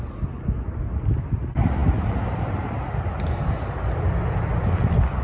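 Wind buffeting the phone's microphone, mixed with the steady noise of highway traffic below. The noise swells about one and a half seconds in.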